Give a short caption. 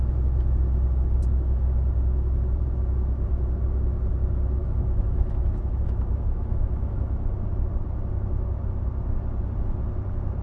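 Cab noise of a Volvo semi-truck cruising at highway speed: a steady low drone of diesel engine and road rumble heard from inside the cab, with a few faint ticks.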